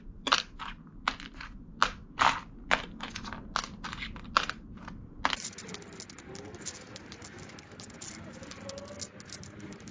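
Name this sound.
woodworking tool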